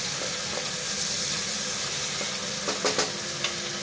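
Onions, garlic paste and chopped tomato sizzling in hot mustard oil in a pressure cooker pot, stirred with a wooden spatula: the masala being fried down. A few sharp knocks, likely the spatula against the pot, come about three seconds in.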